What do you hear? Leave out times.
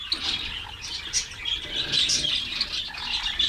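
White Java sparrows chirping.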